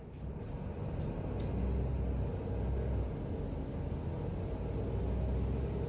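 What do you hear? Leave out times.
Rumble of a city bus heard from inside the passenger cabin.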